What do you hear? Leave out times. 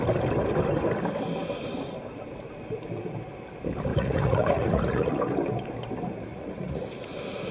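Scuba regulator breathing underwater.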